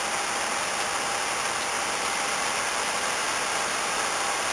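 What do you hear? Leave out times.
Steady rushing background noise of an Airbus A319 flight deck in flight, with a faint steady whine running through it.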